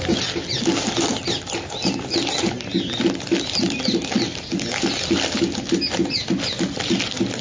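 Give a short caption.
Plastic courier mailer bag being torn open and crinkled by hand.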